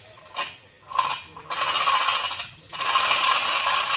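Manual chain block (chain hoist) being worked by its hand chain: chain rattling over the wheel with a ratcheting clatter, first in short pulls, then in two steady runs with a brief break near the middle.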